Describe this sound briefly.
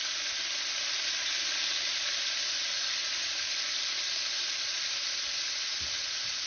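Marinated chicken pieces searing in hot oil in a cast-iron skillet: a steady, even sizzle as the first side browns.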